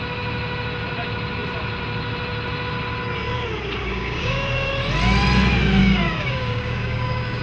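Hyundai forklift engine running steadily. About four and a half seconds in it revs up and settles back down, with a smaller rev near the end.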